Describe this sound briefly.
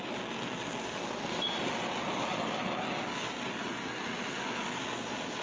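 Handheld gas torch.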